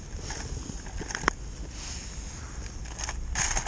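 Crushed ice and slush crunching and scraping under hands at a hole in lake ice while an ice-fishing tip-up is set, with a sharp click about one and a half seconds in and a louder crunch near the end.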